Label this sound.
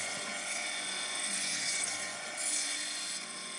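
power saw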